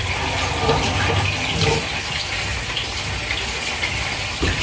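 Kitchen faucet running into a stainless steel sink while dishes are washed and rinsed by hand, with a few light knocks.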